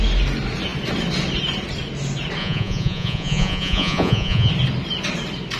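Background calls and chirps of many caged birds in a bird shop, over a low steady hum.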